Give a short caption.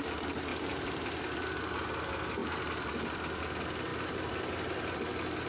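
Van engine running, heard through the open doghouse: at idle.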